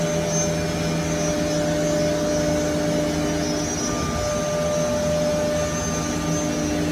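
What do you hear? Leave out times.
HOLZTEK R1325-R4 four-spindle CNC nesting router running with its dust extraction while machining a board: a steady machine whine and rush of air, with several pitched tones that fade in and out as the spindles work.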